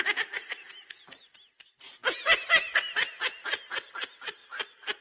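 A person laughing hard in rapid, high-pitched bursts of 'ha-ha-ha', in two bouts: a short one at the start, then a longer one from about two seconds in.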